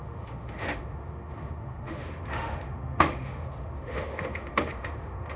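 Ab wheel rollouts on the floor: scattered knocks and clicks every second or so, the loudest nearly three seconds in, over a steady low hum.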